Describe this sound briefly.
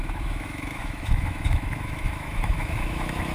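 Dirt bike engine under way, revving up and down as the throttle is worked, heard from a camera mounted on the bike, with occasional sharp knocks.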